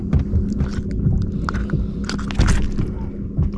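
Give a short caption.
Rustling, clicking and knocking as a speckled trout is handled and unhooked with pliers.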